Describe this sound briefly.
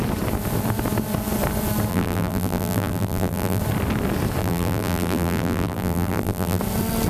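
DJI Phantom 2 quadcopter's electric motors and propellers running with a steady hum, heard from the onboard camera along with wind rushing over its microphone.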